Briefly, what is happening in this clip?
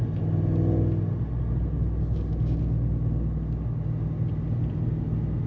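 Ram pickup truck's engine and road noise heard from inside the cab while it drives towing a loaded trailer.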